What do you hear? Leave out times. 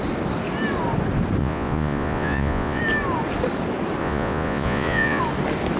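Cats meowing again and again in short, high cries, over a steady low rumble of wind on the microphone.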